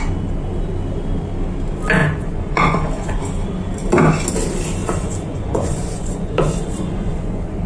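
A spoon knocking and scraping against a glass bowl as thick gooseberry thokku is spooned in and pressed down: a handful of separate clinks and taps, the loudest about four seconds in.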